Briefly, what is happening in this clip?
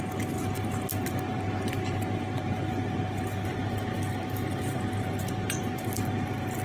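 A few scattered light clicks and taps of an Indian ringneck parakeet's beak against a metal bowl as it picks at popcorn.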